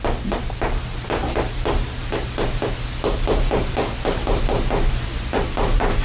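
Chalk tapping on a blackboard as an equation is written out: quick, irregular taps, several a second, over a low steady hum.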